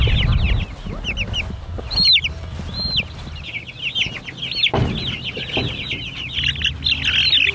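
A flock of baby chicks peeping: many short, high cheeps that fall in pitch, thick at first, thinning out through the middle, then crowding together again near the end. A low rumble in the first second and a single knock about five seconds in.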